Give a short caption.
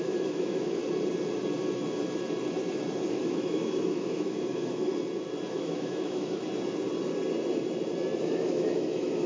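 Propane furnace burner running with forced air from a hair dryer blowing into the burner tube.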